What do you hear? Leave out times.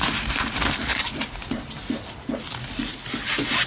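Clear embossed plastic vacuum sealer bag film crinkling and rustling as it is handled and turned on its roll, with many irregular sharp crackles and clicks.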